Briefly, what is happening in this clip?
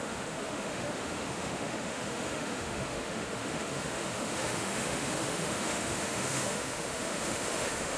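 Sea swell and breaking surf: a steady, loud rush of washing water.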